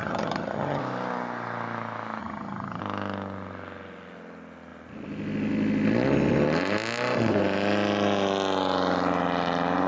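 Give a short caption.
Lancia Delta HF Integrale Evoluzione's turbocharged 2.0-litre four-cylinder through a straight-pipe exhaust, accelerating hard through the gears. The engine note climbs and falls back at each gear change, with a few sharp cracks.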